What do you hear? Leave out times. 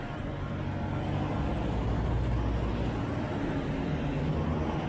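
Road traffic.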